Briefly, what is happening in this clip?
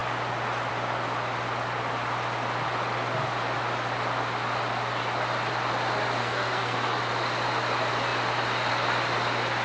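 O scale model train rolling past, a steady rumble of wheels on track that grows slightly louder, over a constant low hum.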